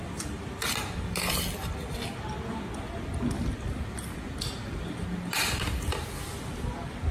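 Metal spoon clinking and scraping against a ceramic plate while eating rice: a few sharp clinks, the loudest about five and a half seconds in.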